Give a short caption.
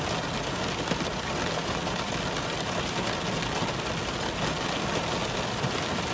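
Heavy rain pouring steadily onto wet pavement, a dense, even hiss that stays level throughout.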